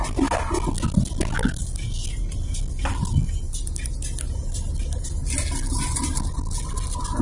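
Inside a moving car's cabin: steady low rumble of engine and tyres on a rough, patched asphalt road, with scattered small knocks and rattles from the bumps. A faint steady whine comes in about five and a half seconds in.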